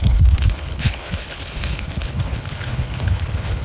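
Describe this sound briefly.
Charcoal burning in a shichirin grill, crackling with scattered sharp pops, under a miso-marinated redfish fillet sizzling on the wire net.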